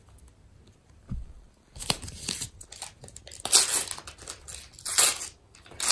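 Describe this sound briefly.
Panini sticker packet torn open by hand.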